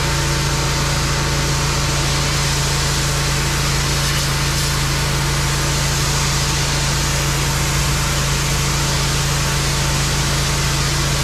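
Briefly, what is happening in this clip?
Pressure washer's gas engine running at a steady speed, an even hum with a steady hiss over it.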